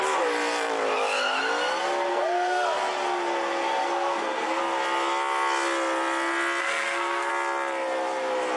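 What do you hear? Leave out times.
NASCAR stock cars' V8 engines running through a corner.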